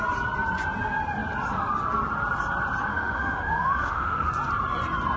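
Several police sirens wailing at once, their slow rising and falling tones overlapping and sweeping up and down about every two seconds.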